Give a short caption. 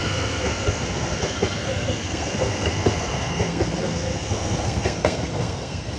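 Class 720 Aventra electric multiple unit running alongside the platform: a steady high whine over a rumble, with clicks of the wheels over rail joints.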